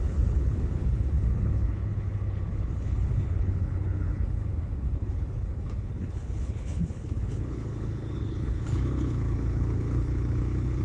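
TVS Raider 125's single-cylinder engine running as the motorcycle is ridden along the road, under a heavy low rumble of wind and road noise on the handlebar-mounted phone. The engine note holds steadier in the last few seconds.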